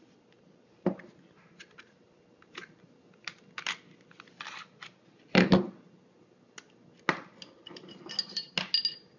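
Glock 26 pistol being field-stripped by hand: a run of sharp clicks and clacks of the polymer frame and steel slide, loudest about five and a half seconds in, then small metallic clinks as the recoil spring and barrel are taken out of the slide near the end.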